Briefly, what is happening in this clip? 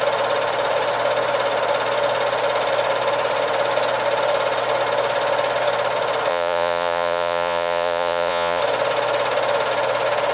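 Home-movie film projector running, its motor and film-advance mechanism making a steady, even mechanical whir over a constant low hum.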